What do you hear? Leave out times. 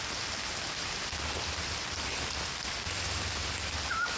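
Steady rain, an even hiss throughout.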